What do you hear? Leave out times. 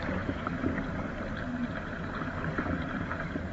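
Water rushing and splashing along a surfski's hull as it is paddled through choppy waves.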